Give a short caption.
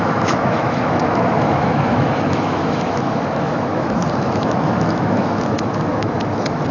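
Road traffic on wet pavement: a steady wash of tyre and engine noise.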